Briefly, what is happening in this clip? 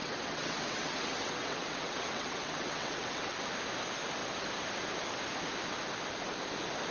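High floodwater rushing steadily through a diversion dam's intake canal and over its spillway, an even, unbroken wash of churning water.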